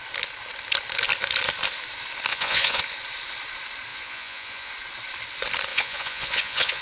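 Waterfall pouring onto a man and the camera close beside him: a steady rush of falling water, broken by clusters of sharp crackles and splashes, thickest from about a half to two and a half seconds in and again near the end. A brief rising-and-falling voice sound comes at the very start.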